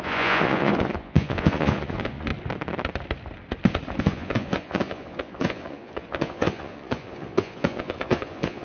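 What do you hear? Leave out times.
Aerial fireworks display: a dense, continuous run of shell bursts, bangs and crackles.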